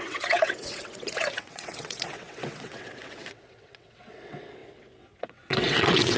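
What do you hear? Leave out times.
Water sloshing and trickling in a filter housing.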